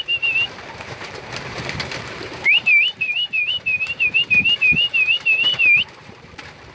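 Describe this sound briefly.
High-pitched human whistling in about seven bouts with short gaps. Some notes are held steady and some break into fast warbling trills. It is a keeper whistling as pigeons are let out of the loft for a training flight.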